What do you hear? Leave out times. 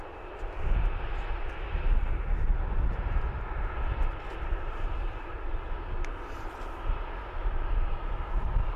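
Boeing 737-800 taxiing on idle thrust: its jet engines make a steady hiss with faint high tones over a heavy low rumble.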